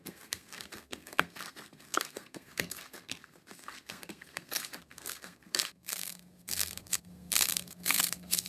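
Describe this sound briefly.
Slime squeezed and kneaded by hand, crackling and squelching.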